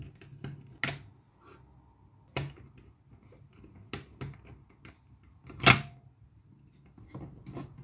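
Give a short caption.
Handling noise from a toy sewing machine's plastic housing and metal shafts: scattered clicks and knocks as parts are fitted together and a screwdriver works a screw, two of the knocks much louder than the rest.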